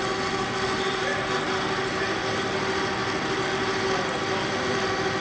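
Metal lathe running steadily, its tool bit taking a light skimming cut of about a tenth of a millimetre on the burnt copper commutator of a 3 kW DC series motor's armature to true it up. A constant tone sits over continuous cutting and machine noise.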